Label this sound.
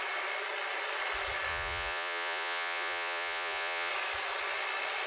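hedge trimmer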